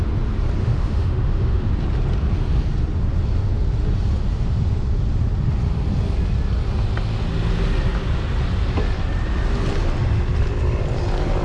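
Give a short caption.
Wind buffeting the microphone of a camera riding along on a bicycle, as a steady low rumble.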